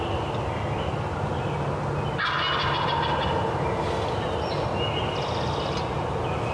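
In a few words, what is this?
turkey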